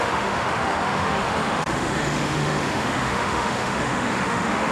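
Steady road traffic noise, an even rushing sound with a faint click about two seconds in.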